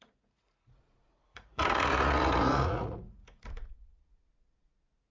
Sound effects > Objects / House appliances
Subject : An old barn door with big metal hinges and old wood. Closing. Date YMD : 2025 04 Location : Gergueil France Hardware : Tascam FR-AV2 and a Rode NT5 microphone in a XY setup. Weather : Processing : Trimmed and Normalized in Audacity. Maybe with a fade in and out? Should be in the metadata if there is.